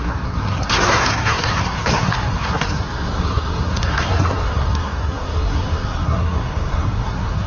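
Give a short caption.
Hooked largemouth bass thrashing and splashing at the water's surface in several short bursts.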